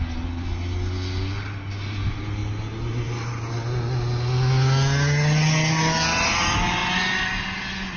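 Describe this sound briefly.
Tony Kart's Vortex ROK 125cc two-stroke engine lapping the track, its pitch climbing and dropping again and again as the kart accelerates and lifts for corners.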